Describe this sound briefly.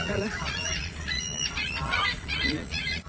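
A flock of Canada geese calling at close range.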